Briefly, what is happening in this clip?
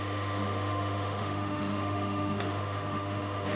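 Solo Star 4 horizontal slow juicer running, its auger crushing carrot pieces pushed down the feed chute with the plunger: a low steady hum with a few clicks and crunches.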